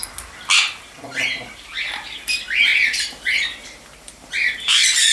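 Sun conures squawking: a quick string of short, shrill, harsh calls, about two a second.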